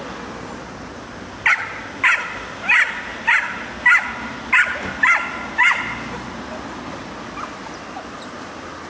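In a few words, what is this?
dog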